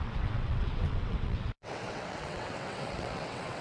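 Wind rumbling on the microphone over the wash of surf on a sandy beach. About two seconds in, the sound cuts out for an instant and gives way to a steadier wash of breaking waves.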